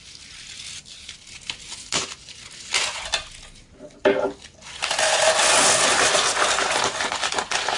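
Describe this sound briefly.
A clear plastic piping bag crinkling as it is handled and squeezed, emptying foam beads and sequins onto slime.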